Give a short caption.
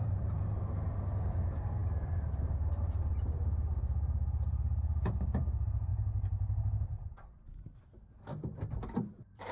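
Side-by-side utility vehicle's engine running under load as it climbs a dirt trail, its pitch rising and falling with the throttle several times.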